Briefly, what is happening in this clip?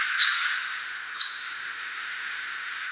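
Bat calls of the whiskered bat 대륙쇠큰수염박쥐 (genus Myotis), brought down into hearing range: five short chirps, each a quick falling sweep, at uneven intervals over a steady hiss.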